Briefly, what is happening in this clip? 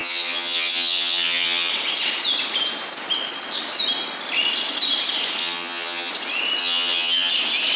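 Peyaju, lentil and onion fritters, deep-frying in hot oil: a steady, dense sizzling and crackling of many small pops.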